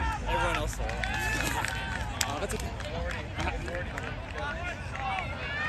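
Several voices shouting and calling across a touch football field, overlapping one another, over a steady low rumble.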